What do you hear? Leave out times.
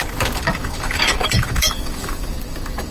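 Metal wrenches clinking and scraping against each other and against an engine's zinc anode plug as it is worked loose. Scattered light clicks.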